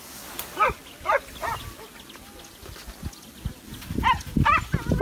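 Hunting dogs barking in the brush: three short barks about half a second in, then a louder run of barks near the end, with low rustling close to the microphone under them.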